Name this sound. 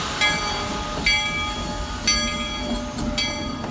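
steam locomotive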